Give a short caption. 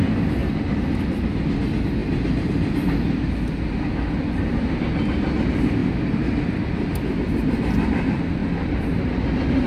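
Double-stack container cars of a freight train rolling past: a steady rumble of steel wheels on the rails with faint clicks, swelling and easing slightly as the cars go by.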